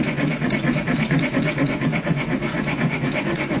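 Bare hacksaw blade, held in the hand without its frame, sawing back and forth on the hidden nail that fastens a plastic nail-on outlet box, in quick steady strokes of metal grating on metal.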